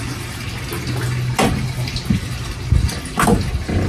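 Two sharp clicks from plastic cable plugs being handled, about a second and a half apart, over a steady low hum.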